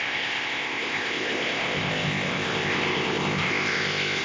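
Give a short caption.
Outdoor road traffic running steadily.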